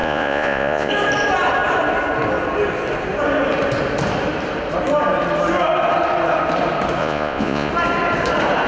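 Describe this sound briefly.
Futsal players' voices calling and shouting across a large indoor sports hall, with the sharp thuds of the ball being kicked and striking the hard floor.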